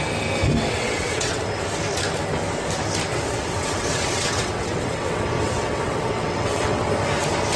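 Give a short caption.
Bosch BGS21X320 bagless canister vacuum cleaner running steadily with a whine, small plastic beads clicking and rattling as they are sucked up the wand from a laminate floor.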